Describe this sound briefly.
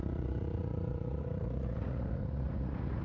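Quad bike (ATV) engine running steadily as it is ridden along, with a constant rush of noise and scattered ticks over it.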